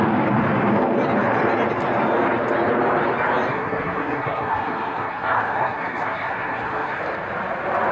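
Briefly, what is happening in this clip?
Jet engine of a single-engine HAL Tejas fighter passing in a display.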